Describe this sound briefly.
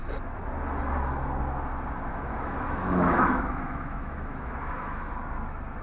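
Road traffic heard from inside a car stopped at a crossing: about eight vehicles go by one after another, each a swelling whoosh of tyres and engine.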